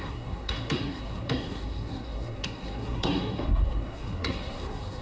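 Chalk on a chalkboard as words are written: a handful of faint, scattered taps and scrapes, the loudest a little over three seconds in, over a low steady room hum.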